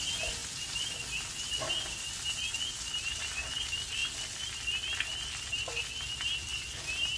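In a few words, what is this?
grilling food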